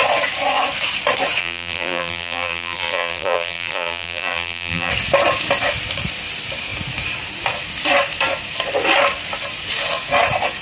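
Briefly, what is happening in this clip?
Chopped garlic sizzling in hot oil in a nonstick frying pan, stirred with a plastic spatula that scrapes and taps against the pan again and again.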